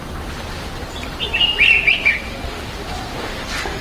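A bird chirping: a quick run of high chirps lasting about a second, starting about one and a half seconds in.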